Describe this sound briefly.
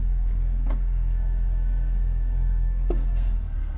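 Heavy truck's diesel engine idling steadily with a deep hum.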